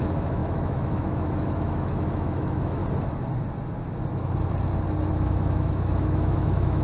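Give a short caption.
Semi truck's diesel engine and road noise, heard from inside the cab, running steadily at highway speed.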